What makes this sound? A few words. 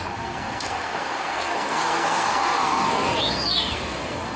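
crow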